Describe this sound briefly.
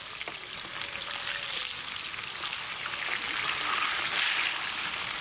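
A whole red pomfret sizzling steadily as it shallow-fries in sesame (gingelly) oil on a large griddle, with a few sharp clicks of a metal spatula against the pan.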